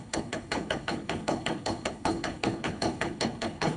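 Wooden drumsticks playing single paradiddles (R L R R, L R L L) on a drum practice pad at a quick, even tempo of about seven strokes a second, some strokes accented. The playing stops just before the end.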